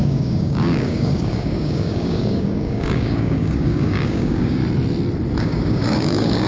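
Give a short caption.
Several dirt bike engines running together, their pitch rising and falling as the riders accelerate and ease off.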